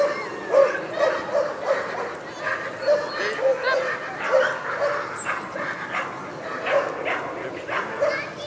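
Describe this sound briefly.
A dog barking repeatedly.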